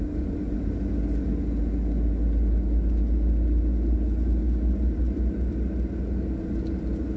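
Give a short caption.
Car engine and road noise heard from inside the cabin while driving.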